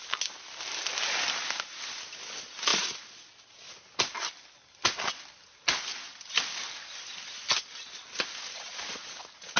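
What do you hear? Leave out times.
Repeated chopping with a blade.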